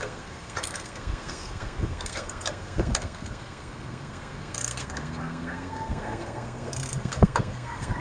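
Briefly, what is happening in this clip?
Scattered metallic clicks and clinks of LED light-mounting hardware being handled and fitted to a truck's light brace.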